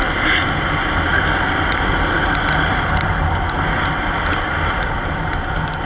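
Motorcycle riding along a wet road: a steady low drone of engine, wind and tyre noise, with a few faint ticks.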